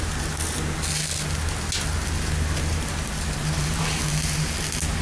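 Pine-twig fire burning in a small wood-gas (TLUD) camp stove, faintly crackling, with a sharp pop about halfway through and another near the end, over a low steady hum.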